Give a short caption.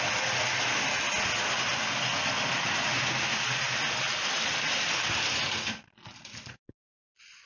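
Hornby OO gauge 0-4-0 tank engine running with its coaches: the small electric motor and gears whirring and the wheels rattling over the sectional track in a steady mechanical buzz. It eases slightly.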